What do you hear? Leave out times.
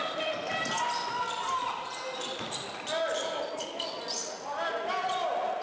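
A basketball being dribbled on a hardwood gym floor, with sneakers squeaking in short chirps, echoing in a large gym.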